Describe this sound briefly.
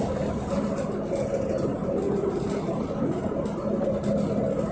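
Inside a LiAZ-5280 trolleybus under way: steady running and road noise with a constant hum from the DK-213 traction motor and light rattling of the body.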